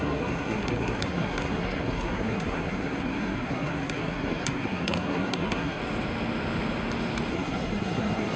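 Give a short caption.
Steady road and engine noise inside a moving car's cabin.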